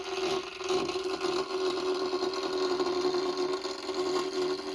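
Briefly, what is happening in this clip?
Turning tool cutting a spinning maple blank on a lathe.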